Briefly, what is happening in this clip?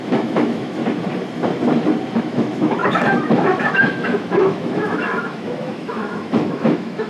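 Running sound inside a JR Kyushu 415 series 1500 subseries electric train's motor car: a steady rumble under the floor, with wheels clicking over rail joints.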